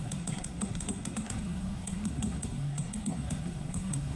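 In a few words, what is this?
computer keyboard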